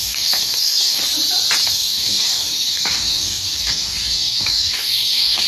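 Steady high-pitched insect chorus, with scattered light taps of footsteps.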